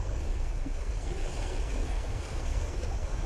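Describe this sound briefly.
Wind buffeting the microphone over the steady rush of surf, with a heavy low rumble.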